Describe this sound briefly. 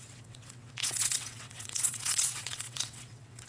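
Clear slime full of glitter and sequins being squeezed, stretched and pressed by hand, crackling and crinkling with many small clicks.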